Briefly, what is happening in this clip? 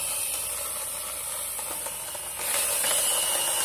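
Plastic toy double-decker bus with its wheels and geared motor spinning and whirring.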